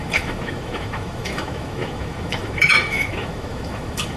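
Close-up eating sounds: soft mouth clicks and smacks while chewing noodles, with a louder clink of a metal fork against the plate about three seconds in.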